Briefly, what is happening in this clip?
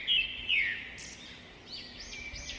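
A chorus of high, chirping bird calls that swells in bursts.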